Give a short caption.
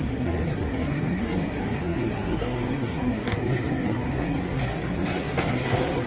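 Inside a Scania K410IB double-decker coach moving slowly.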